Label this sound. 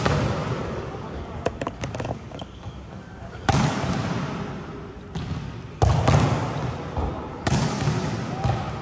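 volleyball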